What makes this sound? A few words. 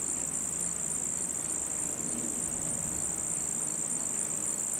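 insects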